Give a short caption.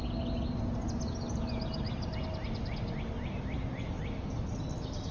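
Northern cardinal singing.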